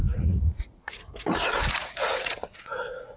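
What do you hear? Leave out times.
A climber breathing hard.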